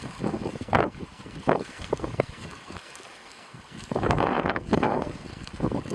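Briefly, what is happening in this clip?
Small waves washing and splashing over shoreline rocks in irregular surges.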